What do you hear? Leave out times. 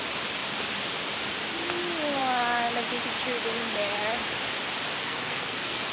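Steady rushing of a waterfall pouring into a pool.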